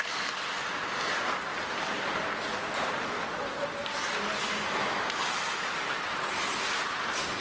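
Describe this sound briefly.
Hockey skates scraping and carving on rink ice, with now and then a sharp clack of a stick or puck, in a reverberant ice hall.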